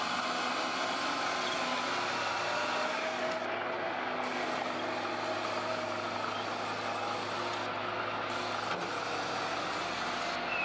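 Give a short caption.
Large Fendt tractor's diesel engine running steadily as it pulls a silage trailer, its engine note shifting a couple of times.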